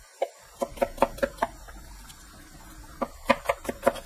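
Chef's knife chopping onion into a fine dice on a plastic cutting board: quick knocks of the blade on the board, about five a second, in a run about a second in and another near the end, with a short lull between.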